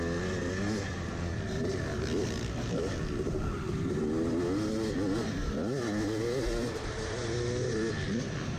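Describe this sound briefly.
Yamaha YZ250 two-stroke dirt bike engine under hard riding, revving up and falling back over and over.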